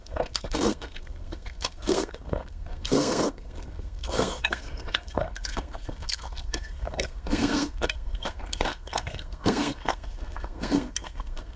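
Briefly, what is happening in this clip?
Close-up eating sounds: noodles in broth being slurped and chewed, with wet mouth sounds and a dozen or so louder slurps spread through, over a steady low hum.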